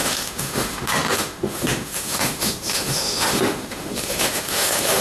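Plastic shrink wrap crinkling and crackling as it is pulled off a metal tin of colored pencils, with scattered light clicks and knocks of the tin being handled.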